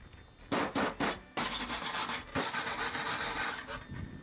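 Hand wire brush scrubbing a fresh weld on a steel VW Beetle decklid, steel bristles rasping on bare metal. A couple of separate strokes come first, then fast, near-continuous back-and-forth scrubbing from about one and a half seconds in.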